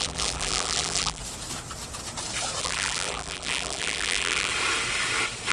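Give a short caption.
Garden hose spray nozzle spraying water onto fur costumes: a continuous hiss and spatter that swells and dips as the spray moves.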